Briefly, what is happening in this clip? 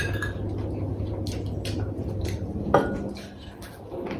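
Fork and spoon clinking against plates a few times as people eat, over a faint low steady hum.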